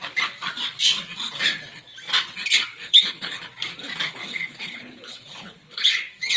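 Monkeys calling: many short, shrill squeaks and cries, overlapping and irregular.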